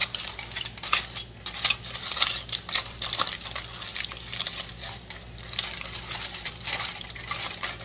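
Aluminium foil being crumpled and crimped by hand, with irregular crinkling and crackling as a foil packet is folded and squeezed tight to seal it.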